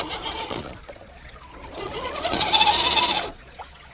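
Electric motor and gearbox of an RC 6x6 crawler truck whining in two bursts as the throttle is worked. The first is short and falls in pitch. The second, about two seconds in, is longer and louder, rising then falling in pitch with a hiss over it.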